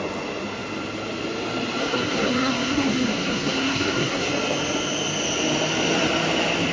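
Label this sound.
electric train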